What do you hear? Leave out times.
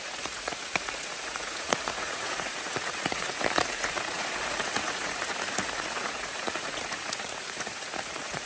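Steady rain falling through the forest, with many single drops ticking close by.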